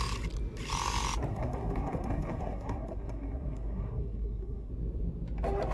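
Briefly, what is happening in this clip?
Sewing machine stitching in several short runs with pauses between them, needle going rapidly up and down while fabric and batting are free-motion quilted with a free-motion foot.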